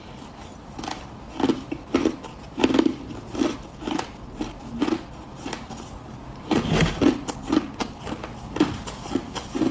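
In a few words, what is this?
ice chewing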